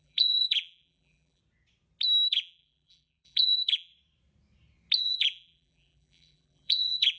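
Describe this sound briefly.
Caged prenjak calling.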